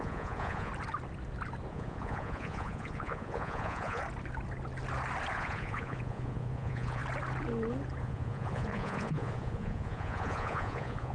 Plage de la pointe de l'Ardre pas de vent sur le lac, un bateau à moteur passe, plusieurs minute après l'onde aquatique de sa trainée vient faire déferler des vagues sur le rivage.